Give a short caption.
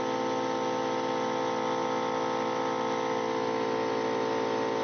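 Motors of an automated assembly fixture running steadily, turning its drill chucks: a constant whirring hum made of several fixed tones.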